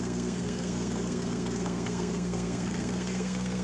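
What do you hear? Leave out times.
Motorboat engine running with a steady hum.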